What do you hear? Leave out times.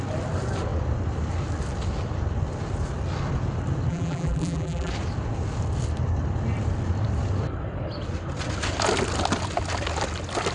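Hands scooping and stirring dry, crumbly soil, a low rustling.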